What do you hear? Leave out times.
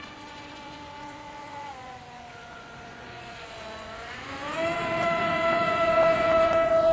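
Radio-controlled flying boat's electric motor and propeller whining as it takes off from the water, climbing in pitch in steps as the throttle opens.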